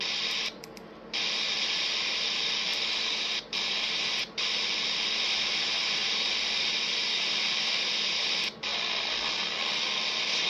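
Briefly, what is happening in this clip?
Quansheng UV-K5 handheld radio hissing with receiver static through its speaker, squelch open and no signal coming in while it is tuned for air band traffic. The hiss cuts out briefly about a dozen times at uneven moments, with a faint low steady hum underneath.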